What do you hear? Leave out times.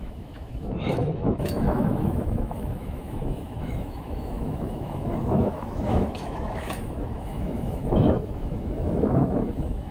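Mountain bike rolling fast over brick paving: wind on the microphone and tyre rumble, with a few short louder noises along the way.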